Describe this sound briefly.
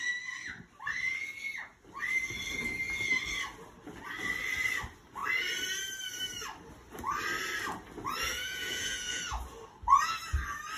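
A person screaming over and over.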